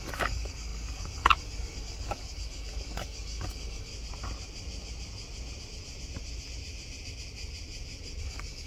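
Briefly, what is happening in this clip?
Steady, shrill chorus of summer insects chirring on a hot scrubby hillside.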